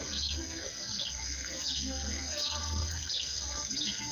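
A small bird calling over and over: short, high, falling chirps, roughly one or two a second. Under it runs a steady faint high hiss and a low rumble.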